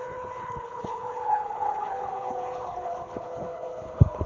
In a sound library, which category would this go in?
Soundscapes > Urban